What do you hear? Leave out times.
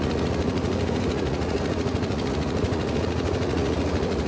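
A string of firecrackers going off: a loud, unbroken run of rapid cracks.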